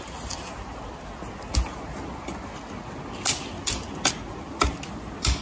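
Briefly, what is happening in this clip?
Wood being chopped with an axe.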